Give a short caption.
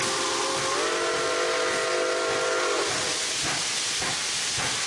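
Nickel Plate Road 765, a 2-8-4 Berkshire steam locomotive, working slowly up a grade with a loud steam hiss and steady exhaust beats. Its chime whistle sounds two long blasts of several tones at once.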